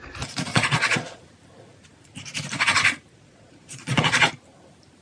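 Chef's knife cutting soft jarred white asparagus on a wooden cutting board: three scraping strokes of the blade against the board, about a second and a half apart, then a short sharp knock near the end.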